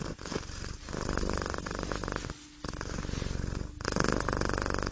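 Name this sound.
cat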